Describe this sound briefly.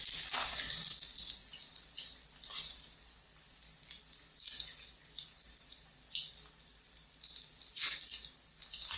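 Breaded bread pocket pies deep-frying in a pan of cooking oil.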